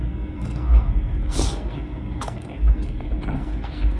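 Close-miked chewing of a sauce-coated boiled egg: soft, wet mouth sounds with irregular small smacks and clicks.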